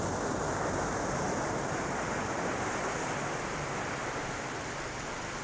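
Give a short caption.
Ocean surf washing onto a beach, rising and easing in slow swells.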